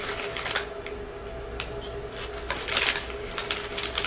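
Someone eating crunchy chips from a plastic snack bag: scattered sharp crunches and bag crinkles over a steady low hum.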